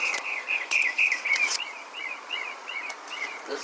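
A bird chirping in a quick series of short, repeated chirps, about three a second, tailing off after about three seconds.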